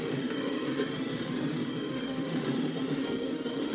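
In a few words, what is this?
freight train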